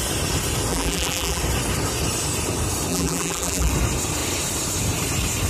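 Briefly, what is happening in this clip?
Mil Mi-8 helicopter running on the ground with its twin turboshaft engines and rotors turning: a loud, steady turbine hiss over a rumbling rotor noise.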